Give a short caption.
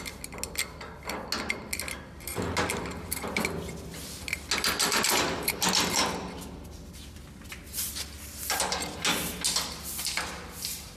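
A key turning in a padlock, the padlock being worked off the hasp of a slatted door, and the door being opened.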